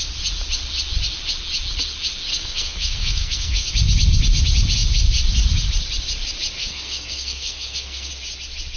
Kanding Rd., Guanshan Township - Cicadas and streams
Cicadas sound, The sound of water, small Town